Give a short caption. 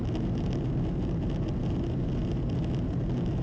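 Steady in-flight cabin noise of a Boeing 737: a constant low rumble of its jet engines and the rush of air over the fuselage, heard from a window seat inside the cabin.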